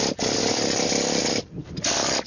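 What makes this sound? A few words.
air chisel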